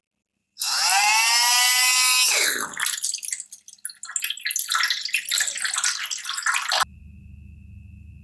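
Small DC motor of a homemade water pump whining as it spins up, its pitch rising and then levelling off, followed by water spattering and splashing from the pump's outlet into a tub for a few seconds. Near the end this gives way to a faint steady low hum.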